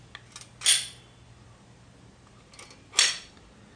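Spring-loaded aluminium wheels on a rabbit hanger being pushed and released by hand, giving two short metallic scrapes, about a second in and near the end, with a few faint clicks between.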